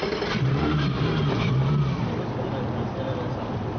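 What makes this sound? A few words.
outboard motor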